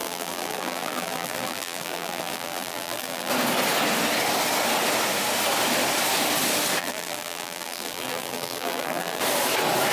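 Factory-floor noise of many small plastic injection-moulding machines for seal tags running together: a steady hiss with clatter and scattered clicks.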